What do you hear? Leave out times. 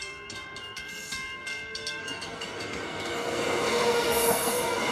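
Level crossing warning bells ring steadily with a rapid even pulse.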